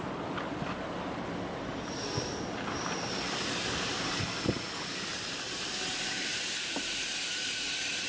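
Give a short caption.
Steady hiss of car tyres rolling on wet pavement, heard from inside the moving car, with a few light clicks.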